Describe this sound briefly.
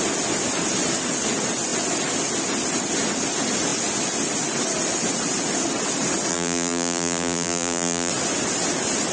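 Looms running together in a weaving shed, the circular loom close by among them: a loud, dense, steady mechanical din with a strong high hiss and no breaks.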